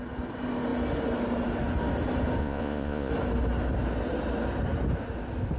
Sound effects > Vehicles
tram-apple-1
outside, tram, tramway, vehicle